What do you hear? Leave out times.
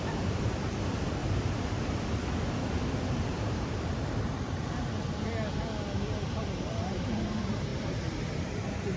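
Waterfall and rapids: white water pouring over and between boulders, a loud, steady rush.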